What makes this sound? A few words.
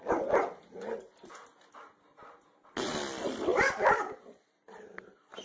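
dog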